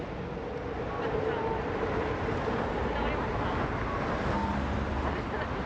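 Road traffic passing on a busy city street: a steady noise of engines and tyres that grows a little in the first second and gains a low rumble in the second half, with voices in the background.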